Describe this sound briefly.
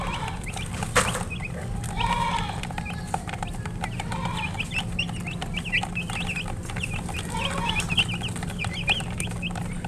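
A crowd of young chicks peeping constantly as they feed: many short, high chirps overlapping.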